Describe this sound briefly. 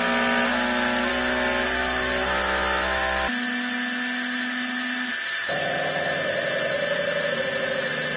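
Bambu Lab X1-Carbon's print head being shaken by its motors during the vibration-resonance (input shaping) calibration, humming at a series of fixed pitches that change in steps.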